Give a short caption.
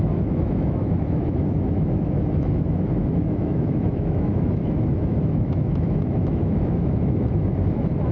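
Steady, loud, low cabin noise of an airliner on its landing approach, heard inside the cabin by the wing: the turbofan engine and rushing airflow, unchanging throughout.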